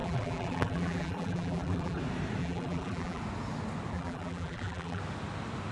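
Steady low rumble of outdoor ambience with wind on the microphone, and one sharp click about half a second in.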